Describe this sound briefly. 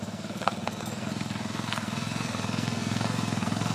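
Quad bike engine running at a steady pitch as it is ridden, growing louder as it approaches and passes close by, with a few faint clicks.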